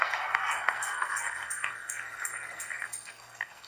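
Congregation applauding, the clapping thinning out and fading away over the few seconds.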